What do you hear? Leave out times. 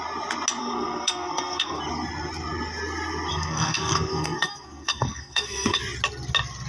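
Doosan wheeled excavator at work.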